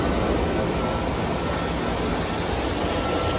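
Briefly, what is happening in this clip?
BR Class 33 diesel-electric locomotive's Sulzer eight-cylinder engine running under power as it hauls a train of coaches away.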